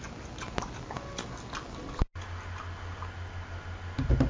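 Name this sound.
knocking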